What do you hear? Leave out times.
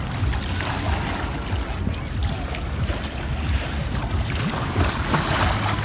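Small waves washing at the shoreline, with wind rumbling on the microphone.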